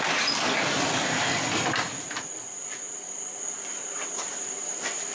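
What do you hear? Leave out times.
Sectional garage door being pushed up by hand.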